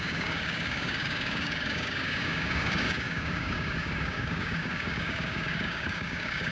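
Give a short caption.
KTM 690 Enduro R's single-cylinder four-stroke engine running steadily as the bike is ridden along a rough trail.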